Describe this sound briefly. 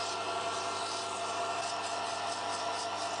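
Lathe running at its fastest speed with 120-grit sandpaper pressed against the spinning handle: a steady motor hum under a continuous hissing rub of the abrasive.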